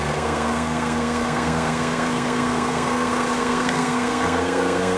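Motorboat engine running steadily with an even hum that rises a little in pitch near the end, then cuts off suddenly.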